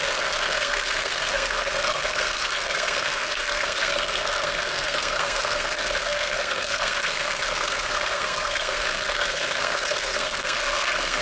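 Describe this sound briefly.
Steady rain falling, heard as an even hiss through a trail camera's built-in microphone.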